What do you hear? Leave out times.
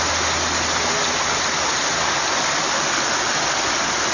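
Shallow stream running over a bed of rocks and stones, a steady rush of water.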